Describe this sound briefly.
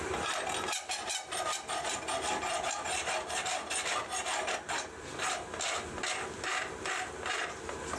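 Hand file rasping in quick back-and-forth strokes on a freshly sand-cast aluminium part held in a vise, in two runs of strokes, over a steady hum.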